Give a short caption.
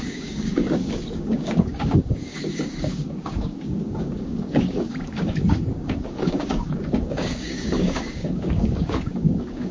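Water slapping against the hull of a small fishing boat, with wind buffeting the microphone and irregular knocks. Three short spells of a higher hiss match a spinning reel being wound in as a fish is played.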